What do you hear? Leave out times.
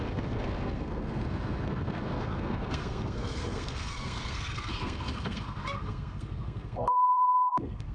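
Wind rushing over a helmet-mounted microphone, mixed with a motorcycle running on the road.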